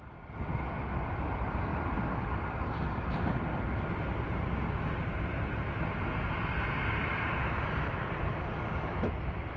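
Twin-engine jet airliner's engines running on the runway: a steady rushing noise with a high whine. A few brief low knocks come near the end.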